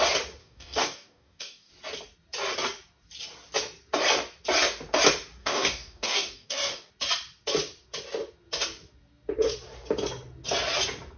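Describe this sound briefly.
Chopped vegetables being scraped off a cutting board into a plastic salad bowl with a utensil.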